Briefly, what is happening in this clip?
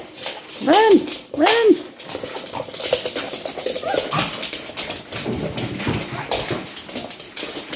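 Two young dogs playing rough on a hard floor: claws skittering and bodies scuffling throughout.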